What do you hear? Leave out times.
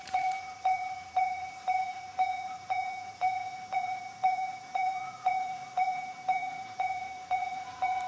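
Miniature railway crossing warning bell ringing its 'kan-kan' alarm.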